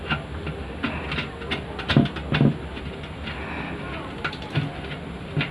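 Small clicks and taps of fingers fitting and hand-tightening a nut on a socket in a sheet-metal amplifier cabinet panel, with two louder knocks a little after two seconds in.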